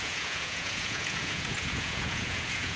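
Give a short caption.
Heavy hail mixed with rain pelting a wet paved courtyard: a dense, steady hiss with many small sharp ticks of hailstones striking.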